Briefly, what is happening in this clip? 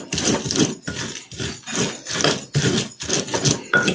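Stone pestle grinding a coarse chili and shallot paste in a stone mortar (Indonesian ulekan and cobek).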